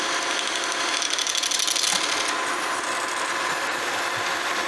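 Metal lathe running through a turning cut on a steel cane mill roller's shaft journal: a steady motor and gear hum with a thin whine, and a rapid ticking for about a second early in the cut.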